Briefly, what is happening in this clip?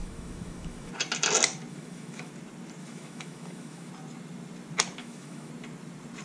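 Light metallic clicks of a motorcycle front brake caliper and its bolts being handled and fitted onto the fork leg.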